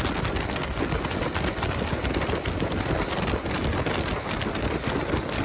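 Side-by-side UTV driving over a rocky trail: engine and tyre noise with gravel and rocks clicking and knocking against the machine, and wind buffeting the microphone.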